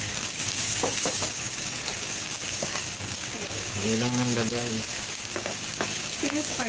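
Pork slices and hot dogs sizzling steadily on an electric grill plate, with a few light clicks of metal tongs and utensils about half a second in.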